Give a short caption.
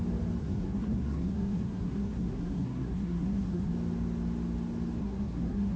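An engine idling steadily, giving a constant low hum that does not change.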